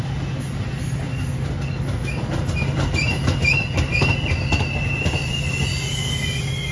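Metra stainless-steel bilevel passenger cars rolling past with a steady low rumble. The wheels click over the rail joints and squeal in a high, wavering tone that turns steadier and louder near the end.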